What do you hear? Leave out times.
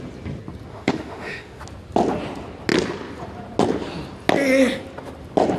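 Applause and a loud voice dying away.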